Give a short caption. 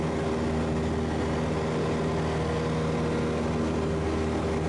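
Cessna 172's piston engine and propeller at full takeoff power, heard from inside the cockpit as a loud, steady drone made of several steady tones.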